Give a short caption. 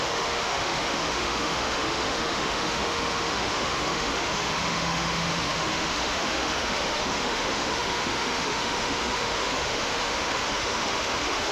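Two Maybach MD655 V12 diesel engines of a Class 52 'Western' diesel-hydraulic locomotive idling steadily while warming up, heard loud and close from inside the engine room.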